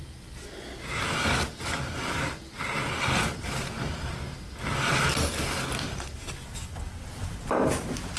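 Plywood Z-axis carriage of a DIY CNC router being slid back and forth by hand on aluminum-angle rails over V-groove bearings: several short rolling, rubbing strokes, with a sharp knock about halfway through and another near the end.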